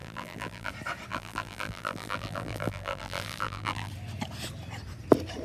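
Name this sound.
dog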